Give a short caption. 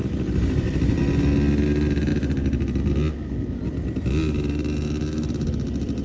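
Small ATV (quad bike) engines running. One revs up, rising in pitch.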